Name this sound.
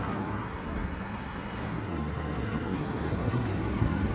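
road traffic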